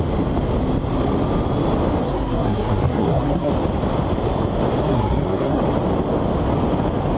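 A Honda Hornet 600 (PC34) inline-four engine running at speed, mostly covered by the steady rush of wind over the helmet-mounted microphone.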